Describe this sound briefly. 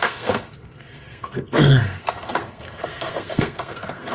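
Plastic and cardboard packaging of a Pokémon card collection box being handled and pulled apart: irregular crinkling, crackling and tapping.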